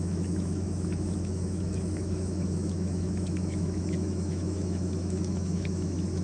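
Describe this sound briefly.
A loud, steady low hum like a running engine, unchanging throughout. Faint ticks of a cat chewing wet food from a metal bowl sound over it.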